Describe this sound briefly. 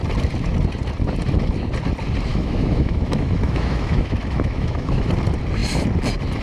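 Wind buffeting a GoPro's microphone on a fast downhill mountain-bike descent, mixed with mountain-bike tyres running over a dry, rocky dirt trail and the rattle of the bike.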